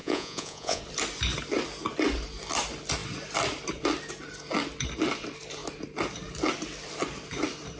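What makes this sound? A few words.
chewing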